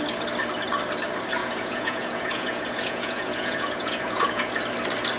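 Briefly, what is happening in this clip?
Aquarium water trickling and dripping steadily with many small splashes, as from the tank's filter return, over a faint steady hum.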